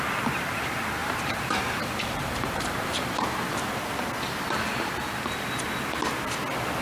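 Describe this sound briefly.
Tennis ball being struck in a rally.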